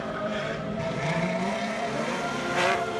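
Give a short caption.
Several sports car engines revving and accelerating hard, their pitch rising through the gears.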